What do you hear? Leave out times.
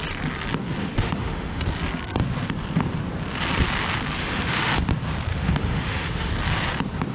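Fireworks display: a quick series of sharp bangs from bursting shells over a low rumble.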